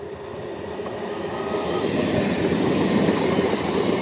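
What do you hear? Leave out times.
An electric multiple-unit (EMU) local train passes close by on the adjacent track.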